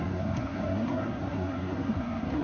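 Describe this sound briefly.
Cat 309 mini excavator's diesel engine running under load while the machine works stumps.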